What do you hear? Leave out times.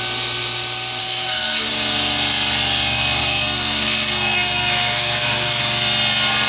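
A couple of faint clicks.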